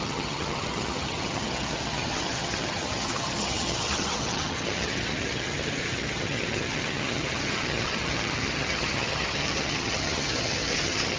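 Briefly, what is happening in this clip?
Muddy floodwater flowing in a swollen river, a steady rushing noise.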